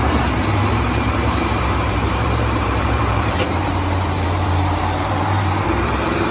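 Several monster trucks' engines idling together in a deep, steady drone that shifts a little in pitch partway through.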